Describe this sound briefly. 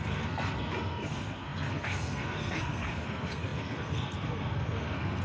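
Empty passenger coaches rolling slowly along the track: a steady rumble with irregular sharp clanks from the wheels and couplings.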